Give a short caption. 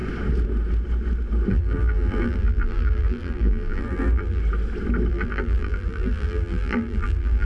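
Strong wind buffeting an action camera's microphone on a sailboat heeled hard in winds over 30 knots: a steady, loud, rumbling rush, with spray and water rushing past the hull.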